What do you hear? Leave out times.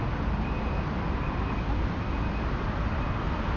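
City street traffic at a busy intersection: a steady rumble of passing cars, trucks and buses.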